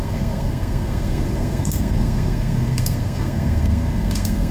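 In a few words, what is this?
cat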